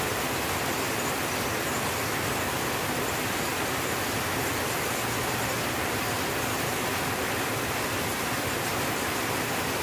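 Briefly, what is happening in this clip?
Rain falling steadily on a tin roof: a dense, even hiss with no separate drops standing out.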